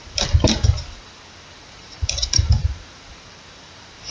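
Two short clusters of soft clicks and knocks, about half a second in and again past two seconds: handling noise from hands working a crochet hook and yarn close to the microphone.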